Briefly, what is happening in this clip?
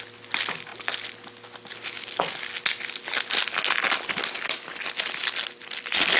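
Plastic wrapping being torn and crinkled as a new deck of playing cards is unwrapped.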